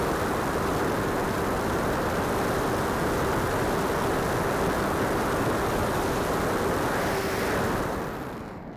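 Onboard sound of a Multiplex Blizzard RC plane's nose propeller and motor running at high throttle, a loud rush of air with a steady tone. Near the end the throttle is cut and the sound falls away to wind rush on the microphone.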